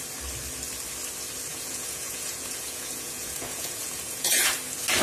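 Chopped onions with curry leaves and chillies frying in coconut oil in a black pot, a steady soft sizzle. Near the end a metal spoon scrapes through them twice as the stirring begins.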